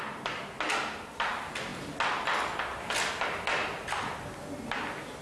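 Chalk writing on a blackboard: a quick run of short taps and scratches, one for each stroke of the chalk.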